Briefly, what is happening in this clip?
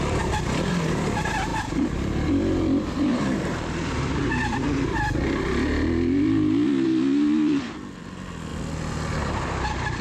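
Off-road racing engine revving hard up and down as it is ridden through the course.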